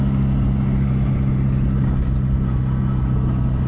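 Small British MG Midget sports car driving, heard from inside the open cabin: a steady four-cylinder engine drone under road and wind noise.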